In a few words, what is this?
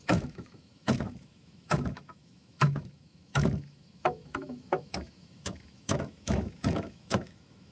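tool strikes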